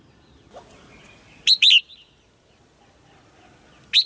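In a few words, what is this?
bulbul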